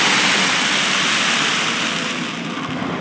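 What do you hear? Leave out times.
Fireworks going off: a continuous hissing rush of spark fountains, scattered with many sharp crackles and pops.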